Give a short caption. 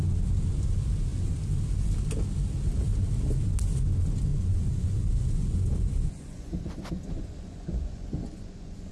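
Car cabin noise in heavy rain.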